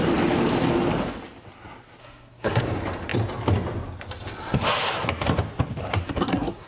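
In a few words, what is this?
tool cart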